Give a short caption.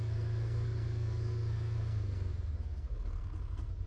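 Engine of a farm utility vehicle (side-by-side) running, heard from inside its enclosed cab.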